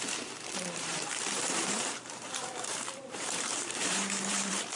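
Crinkly plastic wrapping and shredded plastic Easter grass rustling and crinkling as they are handled and pulled apart by hand.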